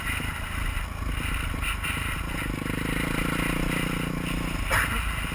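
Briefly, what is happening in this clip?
Supermoto motorcycle engine heard from the rider's helmet, its revs rising and falling repeatedly as it is ridden and shifted, over a steady low rumble.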